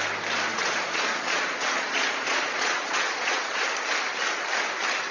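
Large seated audience applauding: a dense, steady clatter of many hands clapping.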